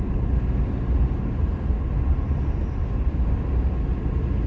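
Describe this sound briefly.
Engine drone and tyre/road noise heard from inside the cabin of a classic car cruising along an open road.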